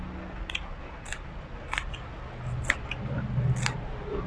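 Raw cabbage leaf crackling and snapping as it is torn and folded by hand, about seven sharp crisp snaps at uneven intervals over a faint low hum.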